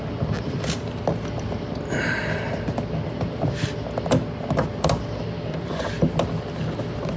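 Scattered light clicks and taps as a window crank handle is pushed onto its splined regulator shaft through a door panel, with the retaining pin snapping into place, plus a short rasp about one and a half seconds in.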